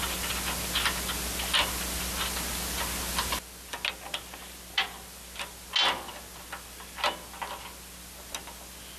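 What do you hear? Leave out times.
Metal clicks and clinks from a cast-iron pillow-block bearing cap being set in place and its bolts fitted and snugged down with an adjustable wrench.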